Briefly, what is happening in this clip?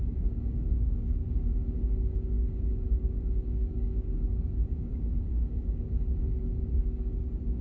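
Steady low rumble and hum inside the cabin of an Airbus A321neo taxiing with its engines at low thrust, with a few steady droning tones over the rumble.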